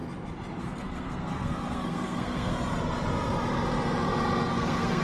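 Outboard engine of a passing powerboat, a steady drone that grows louder, its pitch slowly bending.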